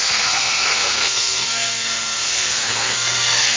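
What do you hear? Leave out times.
Angle grinder with a cut-off disc cutting through the sheet-steel body of a VAZ-2101, a steady grinding hiss with the motor's whine wavering up and down as the disc bites.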